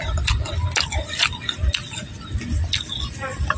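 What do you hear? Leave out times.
Close-up chewing of crunchy raw green food dipped in chili sauce, with many small irregular crunches.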